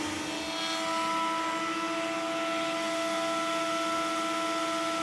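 A faint, steady hum made of several held tones, with a few higher tones joining about a second in.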